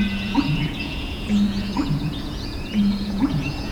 Dawn chorus activity at 5:30 am. Recorded at Warbler's Roost in unorganized township of Lount in Parry Sound District of Ontario.
Ontario, Canada, 2 May 2020, 05:30